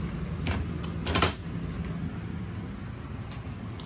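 Cabinet door in an RV being handled: a few sharp clicks and knocks in the first second and a half, the loudest about one and a half seconds in. A steady low hum runs underneath.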